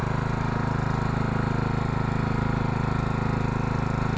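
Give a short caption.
Honda GX200 petrol generator engine running steadily with a constant hum.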